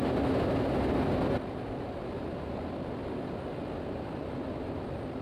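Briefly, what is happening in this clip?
Steady in-flight cockpit noise of a Cessna 208B Grand Caravan's single PT6A turboprop.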